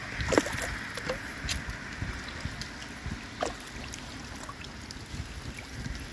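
Floodwater sloshing and gurgling as a stick is worked into a clogged storm drain, with a few short plinks and gurgles about a half, one and a half and three and a half seconds in. A low wind rumble on the microphone runs underneath.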